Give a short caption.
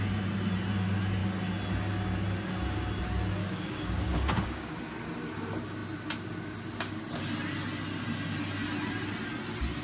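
Upright vacuum cleaner motor running with a steady hum.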